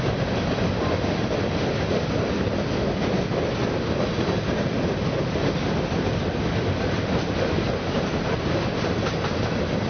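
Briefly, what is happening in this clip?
Freight train of covered hopper cars rolling past: steady clatter and rolling noise of steel wheels on the rails, unchanging throughout.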